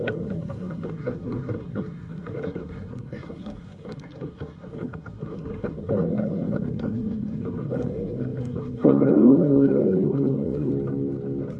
Soundscapes > Nature
Piano inside a abalone shell 06/28/2023
experiment, field-recordings, outdoors, piano, prepered